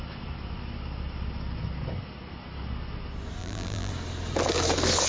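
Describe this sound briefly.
Car tyre rolling over and crushing blocks of dry instant noodles, with a run of crackling crunches, over the low steady sound of the car's engine.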